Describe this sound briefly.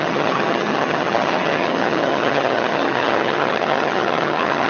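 A field of WISSOTA Midwest Modified dirt-track race cars at racing speed, their V8 engines loud and continuous as the pack circles the track.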